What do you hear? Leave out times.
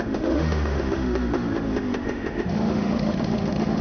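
1974 Suzuki TS250's single-cylinder two-stroke engine running.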